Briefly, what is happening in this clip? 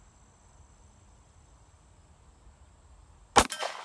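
Steady high-pitched trill of insects.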